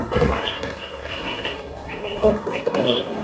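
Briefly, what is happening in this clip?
Three ducklings peeping.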